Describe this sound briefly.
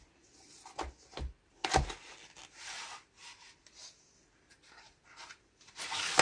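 Cardstock being handled and slid on a desktop by hand: a few light knocks.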